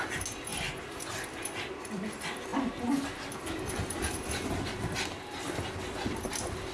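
Two small dogs play-fighting, giving a few short low vocal sounds about two to three seconds in, with scuffling and sharp clicks as they wrestle.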